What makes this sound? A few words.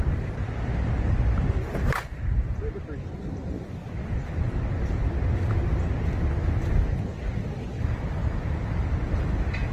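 softball bat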